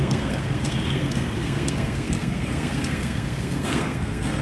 Soundscapes > Indoors
Walmart self check out
Walking through an aisle, going to self checkout and scanning an item. I didn't complete the transaction. Recorded on my Google pixel 9.